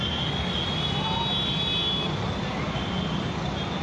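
Dense, steady engine and road noise from a slow convoy of motorcycles and cars, with a thin high-pitched tone held over it for the first couple of seconds. A faint voice calls out about a second in.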